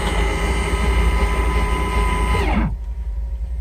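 14-inch electric linear actuator motor whining steadily as it drives the sliding chicken door closed. A little under three seconds in, its pitch drops and it cuts off as the actuator reaches the end of its travel, where its limit switch stops it.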